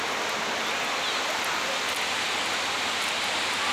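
Ocean surf breaking and washing on a sandy beach, a steady, even rushing hiss.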